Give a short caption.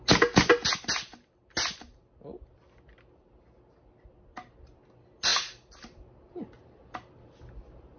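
3D-printed semi-automatic HPA (high-pressure air) Nerf blaster firing.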